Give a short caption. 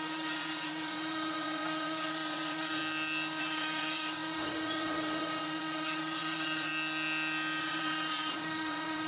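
Jointer running with a steady motor hum, broken by repeated stretches of hissy cutting noise as a solid wood beam is pushed across the cutterhead pass after pass.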